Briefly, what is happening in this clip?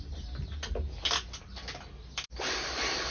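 A few clicks from a cordless drill's chuck as a bit is fitted.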